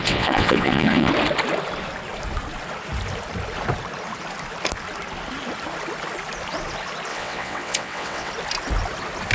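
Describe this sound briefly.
A kayak on a flowing creek: paddle splashes and running water, with occasional sharp knocks.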